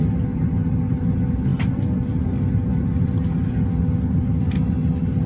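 Steady cabin noise inside a Boeing 767-300ER stopped on the ramp: a low rumble with a thin, even hum over it and a few faint clicks.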